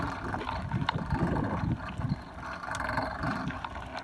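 Bicycle rolling over a loose gravel lane: tyres crunching and popping on the stones, with rumbling wind on the microphone.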